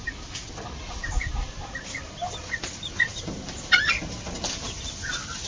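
Young chickens peeping and chirping softly with many short, high calls, and one louder call about four seconds in.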